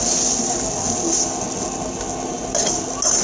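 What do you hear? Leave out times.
A metal spatula scraping and clanking against a metal kadai as fried greens and potatoes are scraped out onto a steel plate.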